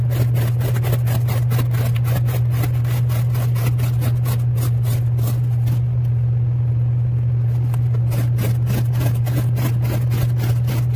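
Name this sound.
knife cutting cardboard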